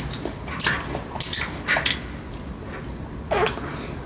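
Crisp bites and chewing of a large raw apple: about four short crunches in the first two seconds, then quieter chewing.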